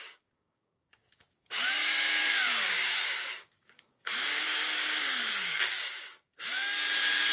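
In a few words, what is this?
cordless drill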